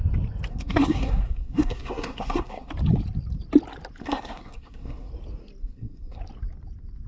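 Light water splashing and trickling in a few irregular bursts, fading out in the second half.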